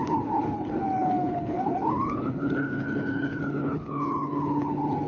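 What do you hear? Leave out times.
Police cruiser siren on a wail.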